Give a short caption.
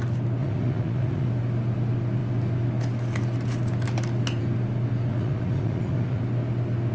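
Steady low machine hum, the kind a kitchen fan or refrigeration unit gives off, with a few faint light clicks scattered through it as grapes are pushed onto wooden toothpicks.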